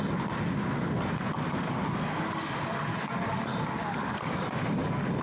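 Ice hockey skate blades scraping and carving on rink ice, heard close up from a helmet-mounted camera as the wearer skates, a steady, even noise.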